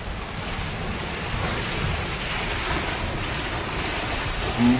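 Rainwater gushing from a drainpipe outlet and splashing across a concrete floor, a steady rushing. A short voice breaks in near the end.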